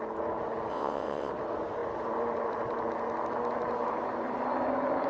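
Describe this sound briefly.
2018 RadRover fat-tyre electric bike riding on pavement and picking up speed: a steady hum from the hub motor and tyres.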